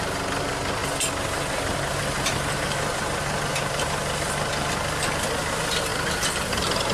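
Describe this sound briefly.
Diesel engines of Kubota M6040 tractors running steadily while the tractors work disc ploughs through the field, with a few clicks.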